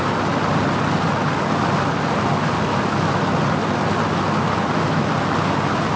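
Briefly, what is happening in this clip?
Electric fan running steadily.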